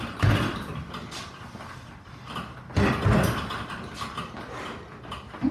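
Boxing gloves striking a hanging heavy bag and a double-end bag: a few hard punches, one about half a second in, two close together around three seconds, and one near the end, each followed by a short rattle.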